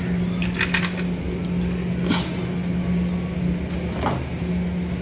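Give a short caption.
Hands swishing and splashing small plastic toy vehicles through a basin of muddy water.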